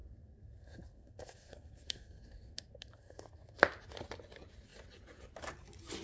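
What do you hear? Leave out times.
Paper sticker sheets being handled and flipped: light rustling and crinkling of the sheets.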